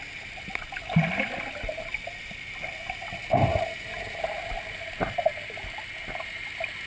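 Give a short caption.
Muffled underwater sound picked up by a submerged camera while snorkeling.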